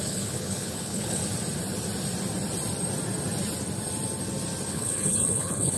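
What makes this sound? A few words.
helicopter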